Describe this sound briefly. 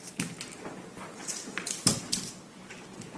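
Oriental shorthair cat batting a toy on a fabric sofa back.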